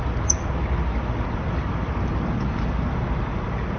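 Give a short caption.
Northern cardinal nestlings cheeping.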